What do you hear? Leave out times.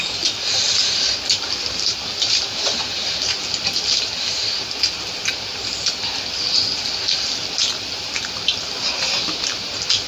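Eating sounds: wet chewing and lip-smacking clicks as two people eat rice and fish curry by hand, with fingers mixing the rice on steel plates.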